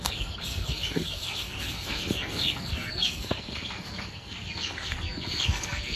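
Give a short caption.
Chickens peeping in a dense, continuous stream of short, high, falling chirps.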